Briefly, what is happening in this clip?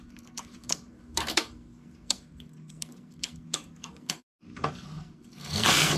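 Small metal clicks and taps of a hand transfer tool lifting and moving stitches on the steel needles of a flatbed knitting machine, scattered and irregular.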